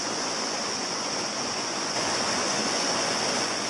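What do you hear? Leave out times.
Steady rushing water of a river.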